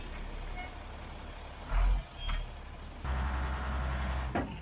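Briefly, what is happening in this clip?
Ford F-750 dump truck running while its bed tips up and crushed limestone slides out of the back onto the ditch.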